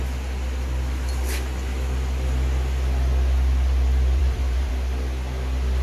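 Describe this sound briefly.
Steady low machine hum.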